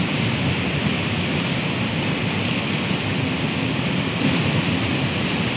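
Strong wind blowing steadily through leafy trees and shrubs.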